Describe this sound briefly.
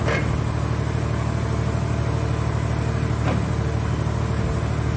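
Hydraulic car-scrap baler's power unit running with a steady low drone while its grab crane works.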